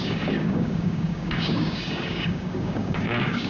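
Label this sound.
chalk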